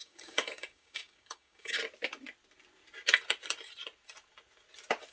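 Handling and opening a slim cardboard sleeve of packaging: scattered rustles, scrapes and small clicks, with one sharper click about four and a half seconds in.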